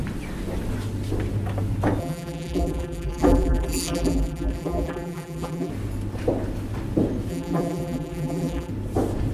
Eggenberg, Graz, Österreich - People at FH JOANNEUM